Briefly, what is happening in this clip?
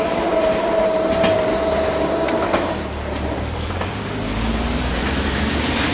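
A 381 series limited express electric train runs past close by, its wheels clattering in a rhythm over the rail joints.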